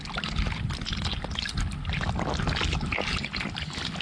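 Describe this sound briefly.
A mass of catfish flopping and writhing in shallow muddy water, making continual irregular wet splashing and slapping.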